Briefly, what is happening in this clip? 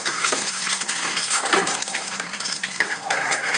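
Food-stall clatter of ceramic bowls, a ladle and stainless-steel pots knocking and scraping together: many sharp clinks over a steady low hum.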